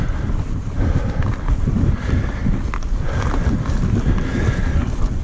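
Mountain bike rolling fast down a dirt trail: wind rumbling on the microphone, with tyre noise on the dirt and scattered clicks and rattles from the bike over bumps.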